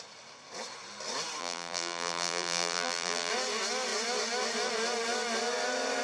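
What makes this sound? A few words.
motorcycle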